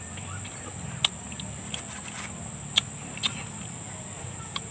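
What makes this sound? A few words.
eating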